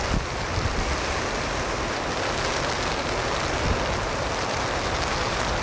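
Strong wind buffeting the microphone over the steady rush of heavy surf breaking in a storm.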